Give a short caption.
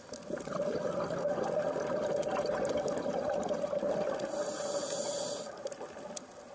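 Scuba diver breathing through a regulator underwater.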